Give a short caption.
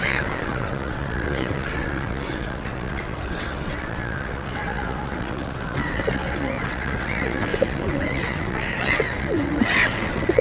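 Birds calling.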